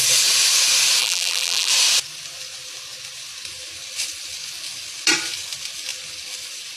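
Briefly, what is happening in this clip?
Egg fried rice sizzling in a metal pot while a spoon stirs and scrapes it, with rapid sharp knocks of the spoon against the pot.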